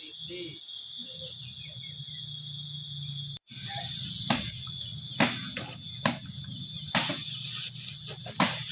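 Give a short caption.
Steady high chirring of an insect chorus over landslide-clearing work.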